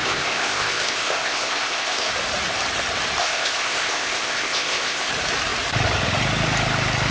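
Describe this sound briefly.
Steady rushing and churning of water swirling in a whirlpool vortex.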